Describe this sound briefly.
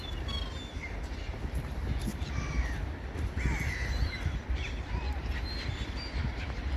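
A flock of gulls calling, many short harsh cries overlapping and scattered throughout, over a steady low rumble.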